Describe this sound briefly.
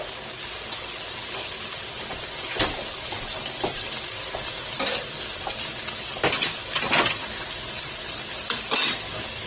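Sauerkraut and corned beef sizzling steadily on a hot flat-top griddle, with scattered sharp clicks and scrapes.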